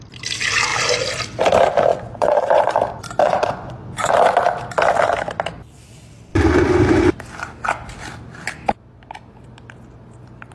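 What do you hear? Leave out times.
Smoothie ingredients going into a plastic blender jar: a series of short pours, clatters and splashes.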